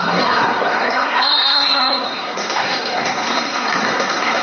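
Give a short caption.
Basketball game in a gym: a ball bouncing on the hardwood, sneakers squeaking, and spectators talking and calling out in the echoing hall.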